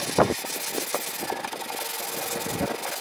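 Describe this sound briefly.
Hand sanding of a freshly heat-treated Sleipner steel knife blade with abrasive paper on a block, lubricated with WD-40, to clean off the heat-treat scale: fast back-and-forth rasping strokes with a few short breaks.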